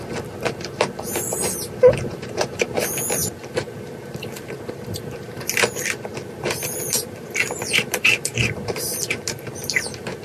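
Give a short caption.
A sparrow chirping from its nest at the window.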